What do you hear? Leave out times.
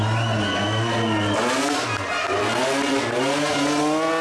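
Rally car engines revving hard at full throttle, pitch sweeping up and down through gear changes, over a run of clips of different cars.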